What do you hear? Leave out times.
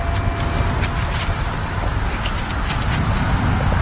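Steady high-pitched chirring of insects in the grass, such as crickets, with a low rumble underneath.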